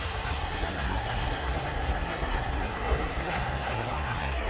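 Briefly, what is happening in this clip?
Twin rear-mounted Rolls-Royce BR715 turbofans of a Boeing 717 running at high power.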